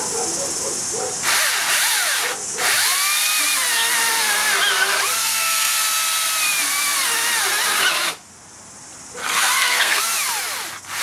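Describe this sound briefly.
Makita 40V XGT brushless top-handle chainsaw cutting a timber block under heavy load in a stall test. The motor whine sags in pitch as it is forced into the wood, cuts out several times and spins back up.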